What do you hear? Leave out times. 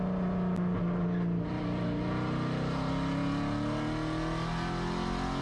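The 7.0-litre LS7 V8 of a Camaro Z/28.R race car at hard throttle on track, heard from inside the cabin. Its pitch repeatedly climbs through the gears of the six-speed manual and falls away with shifts and braking.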